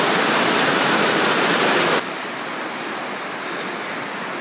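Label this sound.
water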